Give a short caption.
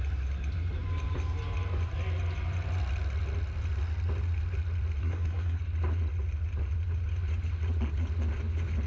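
Demolition derby car's engine running loud and steady, heard from inside the car, a deep rumble with a few short knocks along the way.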